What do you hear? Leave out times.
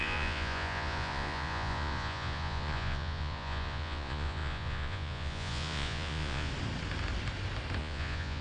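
Steady low rumble and hiss of a vehicle driving through heavy rain on a waterlogged road.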